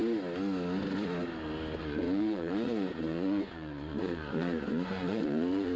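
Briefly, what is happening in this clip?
2001 Yamaha YZ250 two-stroke dirt bike engine, bored out to 295 cc with an Eric Gorr woods port, being ridden along a dirt trail. Its pitch repeatedly rises and falls as the throttle is worked, with frequent brief dips where the throttle is rolled off.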